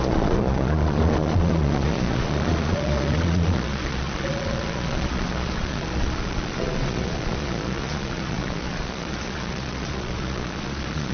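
Steady rain, with a long low roll of thunder that fades away over the first few seconds.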